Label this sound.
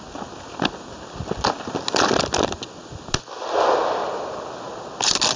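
shotgun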